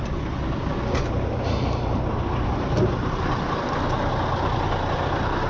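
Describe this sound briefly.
Semi-truck diesel engine idling steadily.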